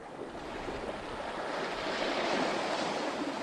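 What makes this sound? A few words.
sea waves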